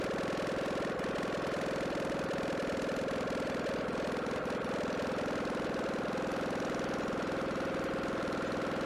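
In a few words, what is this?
golf cart engine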